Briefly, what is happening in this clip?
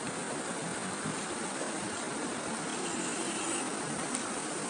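Steady rushing of sea waves washing over shoreline rocks.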